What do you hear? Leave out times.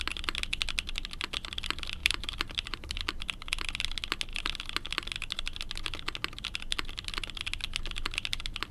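Continuous typing on a Keycult No.1/65 mechanical keyboard in black brass with a polycarbonate half plate, GMK keycaps and lubed Black Cherry Pie frankenswitches (Cherry top, Cream stem, Alpaca bottom, 55 g springs): a dense, steady stream of keystrokes with no pauses.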